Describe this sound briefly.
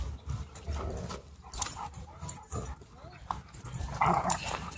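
Dogs vocalizing during rough play.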